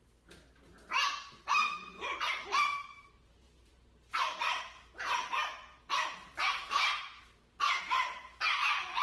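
Puppies barking in short, high-pitched barks. A quick run of barks comes first, then a pause of about a second, then a steadier string of barks at about two a second.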